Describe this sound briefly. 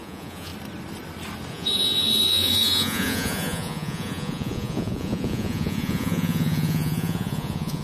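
Road traffic: motor vehicles running and passing.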